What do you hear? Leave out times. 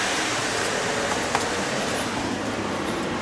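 Steady background hiss with no distinct source.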